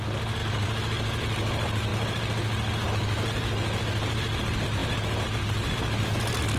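Supercharged drag-racing engine idling loudly and steadily with a low, even note.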